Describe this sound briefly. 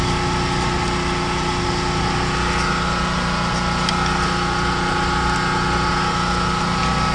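Steady engine hum like an idling motor, even in pitch and level throughout, with a few faint clicks as the Phillips screws are worked out of the wheel-well splash shield.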